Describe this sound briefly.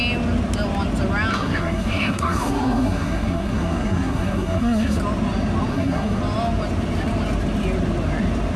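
A truck's engine idles with a steady low rumble, heard from inside the cab, and voices come and go over it.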